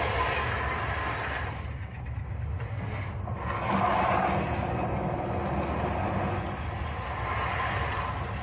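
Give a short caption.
Continuous mechanical rattling and rumbling from a projected video played through the room's speakers, swelling louder several times. It is the sound of head-shaped targets travelling on trolleys along overhead rails.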